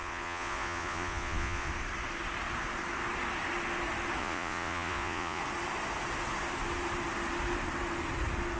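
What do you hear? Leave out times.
Jet airliner engines running.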